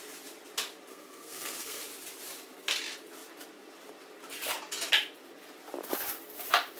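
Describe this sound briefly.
A board game box being opened and unpacked: irregular clatters, knocks and clicks of cardboard and plastic pieces, with bursts of rustling packaging.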